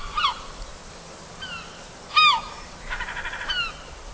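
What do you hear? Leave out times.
Gulls calling. A few single calls come first.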